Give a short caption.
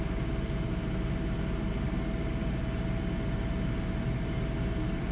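John Deere 3046R compact tractor's diesel engine running steadily while snowblowing.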